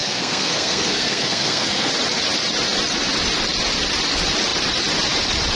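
Rainstorm: heavy rain pouring down steadily, an even hiss of falling drops, with low gusty rumbling joining from about halfway through.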